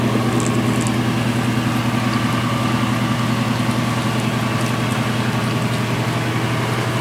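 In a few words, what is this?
hum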